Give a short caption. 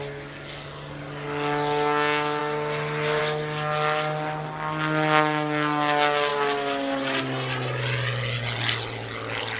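Custom-built MXS-RH aerobatic monoplane's piston engine and propeller running at high power through aerobatic manoeuvres. Its pitch repeatedly swoops up and down as the plane passes and turns.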